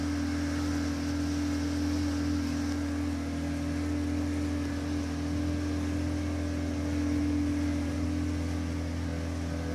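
Small boat's outboard motor running steadily, its engine note holding even throughout.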